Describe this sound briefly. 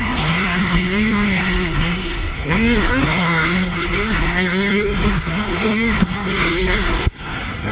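Yamaha YZ125 two-stroke motocross engine ridden hard, revving up and falling back over and over as the throttle is opened and shut.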